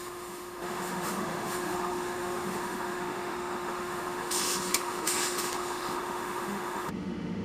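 Steady room hum with one low constant tone. About four and a half seconds in come a few short clicks and rubbing sounds, the handling of a kitchen cabinet door being opened.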